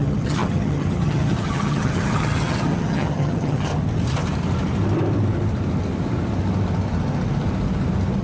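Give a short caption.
Vehicle engine running at low speed while driving slowly on a dirt track, heard from inside the cab; its pitch rises and falls a little.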